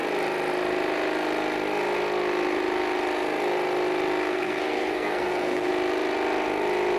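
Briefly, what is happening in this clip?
Experimental pulsed magnetic motor, with coils on its rotor and permanent magnets on an aluminium-cased stator, running at a steady speed: a loud, even mechanical hum made of several steady pitches. The pitch holds level while bulbs are switched onto the coils' collapsing-field output.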